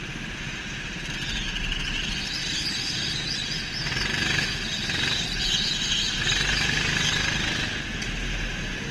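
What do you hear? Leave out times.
Go-kart engines running during a race, the engine note rising and falling with the throttle.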